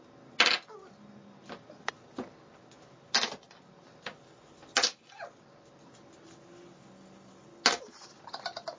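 Scattered sharp plastic clicks and knocks, about nine spread through the stretch, from light-up fidget spinners being handled and flicked, with a quick run of clicks near the end.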